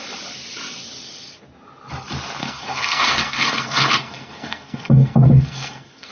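A computer monitor in protective plastic sheeting being handled and turned on its stand: a steady hiss, then scratchy rubbing and rustling, then two loud thumps about four and a half seconds in.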